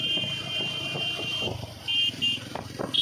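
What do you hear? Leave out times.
Motorcycles in a convoy running steadily.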